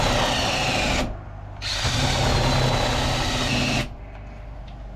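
DeWalt cordless drill boring into the epoxied wooden handle stub in an axe head's eye. It runs in two bursts: about a second, a short pause, then about two seconds more, before stopping.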